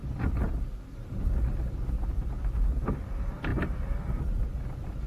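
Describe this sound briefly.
Four-wheel-drive vehicle creeping through snow in four-wheel drive low, heard from inside the cab: a steady low engine and drivetrain rumble with several sharp knocks and clicks.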